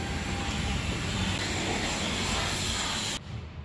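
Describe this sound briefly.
Pressure-washer jet spraying water onto a car's body, a loud, steady hiss.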